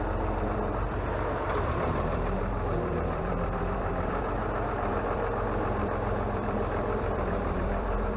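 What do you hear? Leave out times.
Diesel engine of an Atlas 1602 wheeled excavator running steadily and loud as the machine drives with its front blade pushing snow. The engine note shifts a few times.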